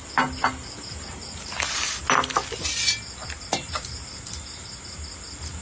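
Crickets chirping steadily in a rapid, even pulse, over several sharp clinks of metal and crockery, the loudest about two seconds in.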